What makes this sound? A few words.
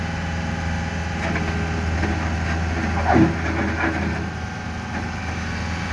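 track loader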